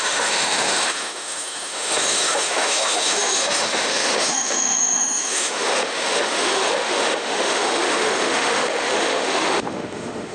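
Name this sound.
steam train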